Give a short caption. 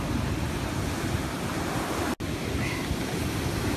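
Ocean surf breaking and washing up the beach, a steady rush with wind buffeting the microphone.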